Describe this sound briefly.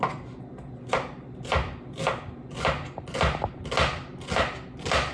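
Kitchen knife slicing a red onion thin on a cutting board.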